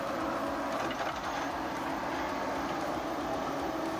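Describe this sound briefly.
Huina RC toy excavator's electric track motors running with a steady whine while its plastic tracks clatter, with scattered clicks and crackling as it climbs onto a plastic trailer ramp.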